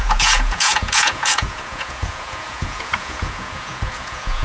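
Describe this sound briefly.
A 3/8-inch socket ratchet clicking in two long, fast runs with a short pause between them.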